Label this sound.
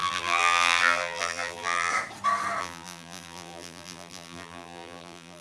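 chicken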